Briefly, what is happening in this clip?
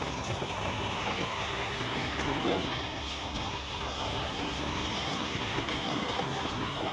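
Concrete pump running steadily as wet concrete is discharged from its hanging end hose onto rebar mesh, with a few brief knocks along the way.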